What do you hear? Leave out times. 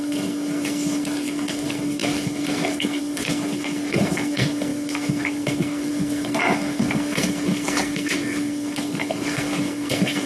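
Irregular knocks and taps as a Pekingese puppy and a bare foot bat a small ball about on a rug, mixed with the puppy's scuffling.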